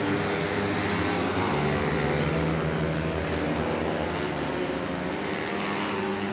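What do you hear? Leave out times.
A pack of racing pit bikes, their small single-cylinder engines revving up and down as they go through the corners. Many rising and falling engine notes overlap.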